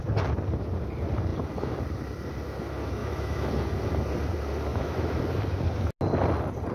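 Wind rushing over the microphone of a moving motorcycle, a steady low rumble with the bike's engine running underneath. The sound drops out completely for an instant about six seconds in.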